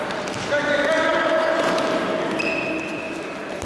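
Futsal players shouting calls to each other, echoing in a large indoor sports hall, with a single sharp knock of the ball being struck just before the end.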